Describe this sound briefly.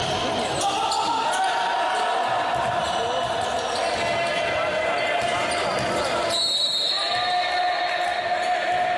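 Live sound of an indoor basketball game: a basketball bouncing on a hardwood court with players' voices, in a large echoing sports hall.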